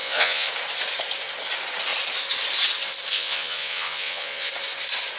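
Crackling and crinkling of a foil filler pouch (Dolphin Glaze fine body filler) as it is handled and its nozzle worked open, a continuous sizzle-like rustle with many small clicks.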